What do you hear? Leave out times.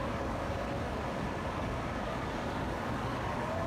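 Wave pool waves churning and breaking in the shallow end: a steady, loud rush of water with faint voices of children just audible over it.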